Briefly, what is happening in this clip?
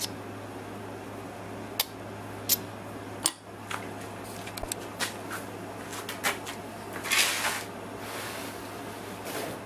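Steel shaft being deburred by hand.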